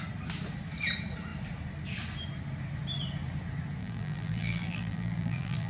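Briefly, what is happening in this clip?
Outdoor ambience.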